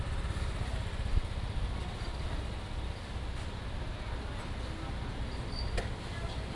Traditional market entrance, Hot weather, traffic sound, Beside the store where lunch is sold
Binaural recordings, Sony PCM D100+ Soundman OKM II